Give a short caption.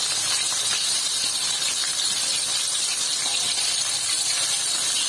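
Small river fish (wader and uceng) deep-frying in hot oil in an aluminium wok.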